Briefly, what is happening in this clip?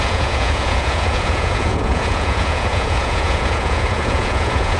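Freefall wind rushing past a helmet-mounted camera's microphone: a loud, steady rumble and hiss of air buffeting the mic that does not let up.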